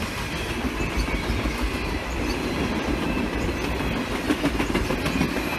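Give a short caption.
Loaded insulated boxcars of a freight juice train rolling past close by: a steady rumble of steel wheels on rail with rapid clickety-clack over the joints and a thin wheel squeal at times.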